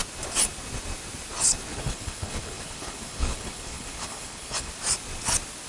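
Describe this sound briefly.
Pastel stick scratching across sanded pastel paper in short, irregularly spaced strokes, a few of them sharper and louder than the rest.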